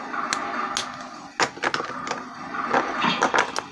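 Sharp plastic clicks and taps as felt-tip markers are handled, their caps pulled off and snapped back on. There are about eight separate clicks, a few in the first two seconds and a quick cluster near the end.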